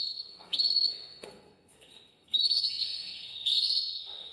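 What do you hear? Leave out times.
Canary singing.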